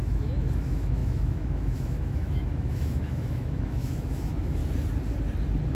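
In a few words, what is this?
wind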